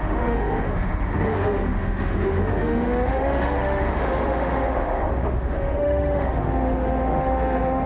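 Caterpillar 299D XHP compact track loader running, its diesel engine droning under a whine from the drive whose pitch dips about one to two seconds in and climbs back up as the machine changes speed.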